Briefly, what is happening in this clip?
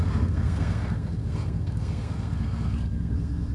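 Toyota LandCruiser 79 Series' V8 turbo-diesel running as it drives along a dirt track.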